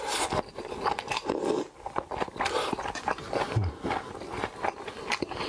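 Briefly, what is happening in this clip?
A person chewing mouthfuls of Korean-style bibimbap rice and spicy kimchi soup, eaten close to the microphone for mouth sounds, with many quick wet mouth clicks.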